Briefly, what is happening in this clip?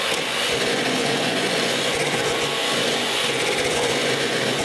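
A 1980s Gorenje MGA electric hand mixer (type M202, 130 W) running, its twin beaters whisking cream in a plastic bowl as the cream thickens.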